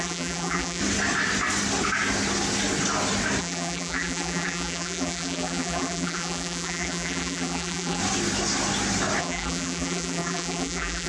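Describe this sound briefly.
Aquarium water trickling and splashing in small, irregular spurts over a steady low hum.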